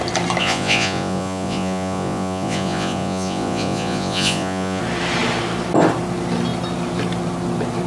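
Salt solution trickling from a measuring cup into a glass bowl of goat milk liquid soap, the step that thickens the soap, with faint ticks of glass and utensils. About five and a half seconds in there is a single sharp clink against the glass bowl.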